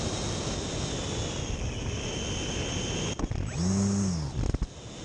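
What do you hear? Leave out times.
RC plane's motor and propeller whining in flight with heavy rushing air noise; the whine rises and falls in pitch with the throttle.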